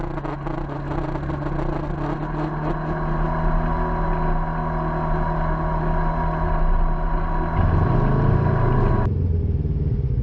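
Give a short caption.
Polaris RZR side-by-side engine running steadily as the machine drives a rough dirt trail, with knocks and rattles over the bumps.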